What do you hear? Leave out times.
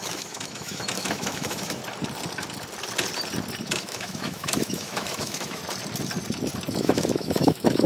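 Small open utility vehicle driving over a bumpy dirt trail, its body and windshield rattling and knocking over the ruts.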